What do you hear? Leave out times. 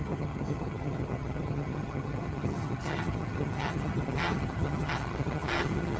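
Heavy diesel machine running steadily as it slowly lifts a load.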